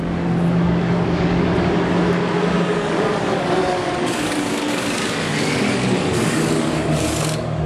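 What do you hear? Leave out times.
Pneumatic wheel guns and air lines at work during a race car's tyre change.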